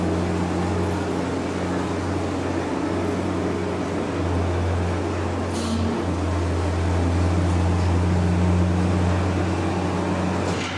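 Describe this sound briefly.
Loader-mounted straw bedding blower running steadily while blowing chopped straw: a loud, constant mechanical drone with a low hum and an even hiss.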